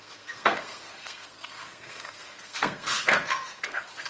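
Metal knocks and clunks of a Chevrolet Aveo's front steering knuckle being handled and worked onto the lower-arm ball joint. There is a sharp click under a second in and a cluster of knocks around three seconds in.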